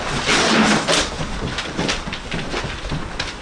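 Footsteps and scuffs on a floor littered with debris, with a louder knock about half a second in and lighter taps after it.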